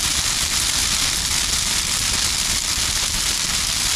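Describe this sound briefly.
Brush pile of leafy branches, soaked with diesel, catching and burning with a dense, steady crackle and hiss.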